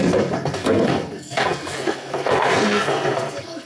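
Handling noise from a cardboard advent calendar box being picked up and moved: a run of sharp knocks and rustles in the first second and a half, then quieter rustling, with voices.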